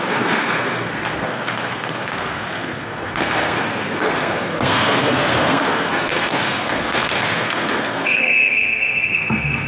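Ice hockey play around the net: several sharp clacks of sticks and puck over steady rink noise. Near the end comes a single long referee's whistle blast, held for about two seconds, stopping play.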